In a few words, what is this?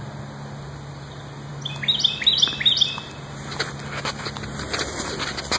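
bird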